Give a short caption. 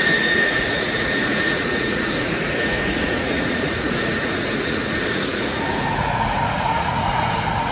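Boeing MQ-25 Stingray's Rolls-Royce AE 3007N turbofan running on the ground: a steady high turbine whine over a rushing jet noise.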